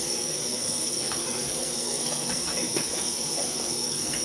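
MSR WhisperLite Universal stove burner in liquid-feed mode, hissing steadily at a low flame while it warms up. A few faint light clicks of a plastic bottle being handled sound in the middle.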